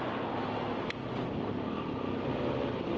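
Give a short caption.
Dirt bike engine revving up and down as the bike rides, its pitch rising and falling over and over. Wind noise runs under it on the helmet-camera microphone.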